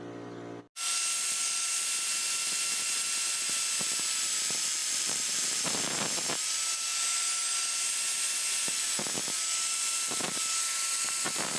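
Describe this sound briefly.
Electric angle grinder with an abrasive disc grinding a steel blade: a high motor whine, broken again and again by the rough rasp of the disc biting into the steel, the whine dipping slightly under load.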